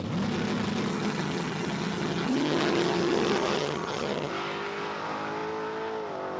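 Drag-race cars at the starting line: the engine revs up and holds a steady pitch, then launches at full throttle about two and a half seconds in with the pitch climbing. Near the end the pitch dips briefly and comes back, as at a gear shift.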